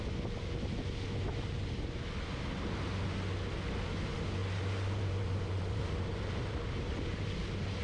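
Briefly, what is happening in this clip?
Twin Suzuki outboard motors running at steady cruising speed with a constant low drone, over the rush of the wake and wind buffeting the microphone.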